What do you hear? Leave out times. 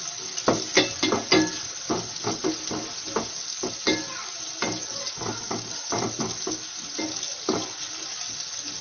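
Sliced onions sizzling steadily in hot oil in a stainless steel pot, with a wooden spoon clicking and scraping against the pot as they are stirred.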